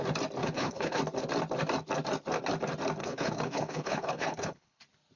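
Vintage Anchor hand plane set up as a scrub plane, driven in quick, rapid strokes across a softwood board, taking thick shavings about 1.5 mm deep. The cutting stops abruptly about four and a half seconds in.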